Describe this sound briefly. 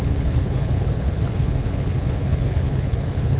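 Cabin noise inside an Embraer 190 airliner climbing out after takeoff: a steady low rumble of airflow and its General Electric CF34-10E turbofan engines.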